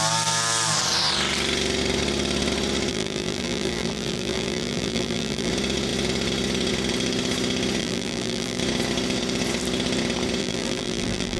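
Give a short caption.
Gas string trimmer engine revving up and down.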